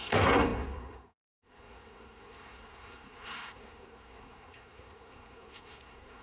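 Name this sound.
door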